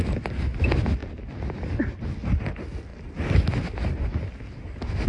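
Wind buffeting the microphone in a low rumble, with irregular soft thumps and rustling as the camera is knocked about.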